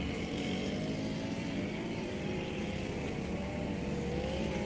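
A motor running steadily, its whine wavering slightly in pitch over a low rumble.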